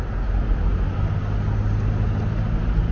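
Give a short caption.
Road traffic on a bridge: a steady low rumble of passing vehicles.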